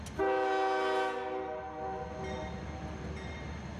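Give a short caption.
Diesel freight locomotive's five-chime air horn (a Nathan K5HL on a CSX GE ES40DC) sounding three blasts.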